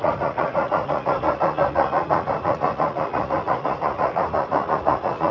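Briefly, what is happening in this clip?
Sound decoder of a KM1 model of the DB class 50.40 Franco-Crosti steam locomotive playing steady, rapid steam chuffing through its onboard speaker as the model runs.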